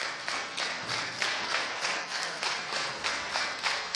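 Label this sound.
applause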